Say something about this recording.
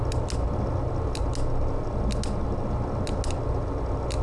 Sound effects > Other mechanisms, engines, machines
MECHClik-Blue Snowball Microphone Plastic, Clicking, Flashlight Nicholas Judy TDC
Plastic clicking like a flashlight.